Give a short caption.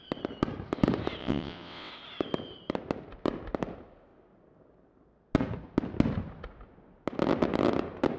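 Aerial firework shells bursting in quick volleys: sharp bangs and crackling, with high whistles that waver and fall in pitch.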